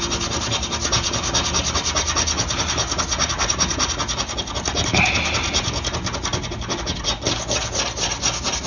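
A coin scraped quickly back and forth over the scratch-off coating of a lottery ticket, an even, fast rasping rhythm. The strokes thin out near the end, followed by one sharp knock.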